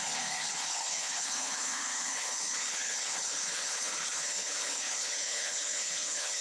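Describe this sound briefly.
Corded angle grinder with a thin cut-off wheel cutting through rusted steel rocker-panel sheet metal, its motor pitch sagging and recovering under the load.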